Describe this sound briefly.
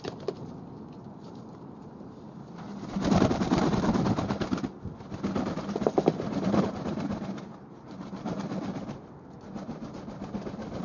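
Fantail pigeons cooing.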